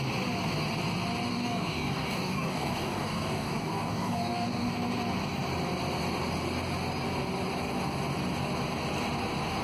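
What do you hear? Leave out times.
Scania K280UB city bus's DC09 five-cylinder diesel pulling uphill under load, heard from inside the passenger cabin.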